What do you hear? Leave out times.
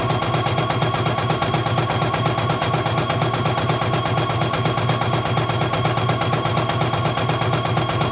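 CNY E900 portable computerized embroidery machine stitching a test design: a fast, even clatter of needle strokes that keeps a steady pace throughout.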